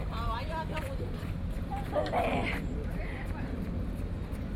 Construction works of art, Aircraft flying through, Walking to and from the sound of the crowd
Taipei City, Taiwan